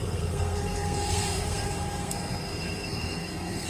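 Diesel freight locomotives and the first covered hopper car rolling slowly past: a steady low engine rumble with wheel-on-rail noise and a thin wheel squeal.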